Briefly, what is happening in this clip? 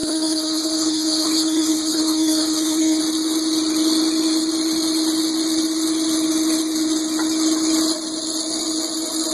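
Conveyor belt's electric drive motor spinning up with a rising hum, running steadily with a hiss over it.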